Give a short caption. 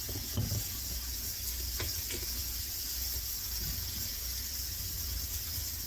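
Steady hiss in the kitchen, with a handful of short light knocks and taps.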